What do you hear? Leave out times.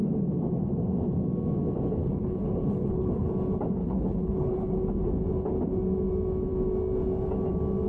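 Keihan 13000-series electric train heard from inside the car, running at a steady speed. There is a continuous rumble of wheels on rail and a steady hum from the Toyo IGBT traction equipment.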